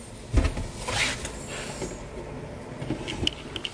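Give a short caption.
Desktop computer being switched on at its power button.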